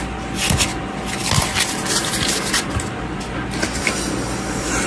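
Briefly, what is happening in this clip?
Paper baseball trading cards handled in the hands: a few scattered soft clicks and slaps as cards are flipped and the stack is squared up.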